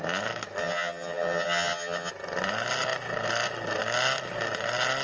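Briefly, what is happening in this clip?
Rally cars accelerating hard away from a stage start one after another, engines revving up and dropping through gear changes.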